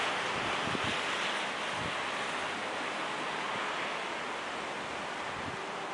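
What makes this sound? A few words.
wind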